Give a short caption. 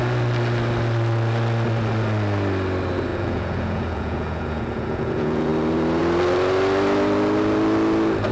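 Vehicle engine running continuously under way, its pitch rising in several long climbs and dropping back between them, with a few sudden steps down in pitch.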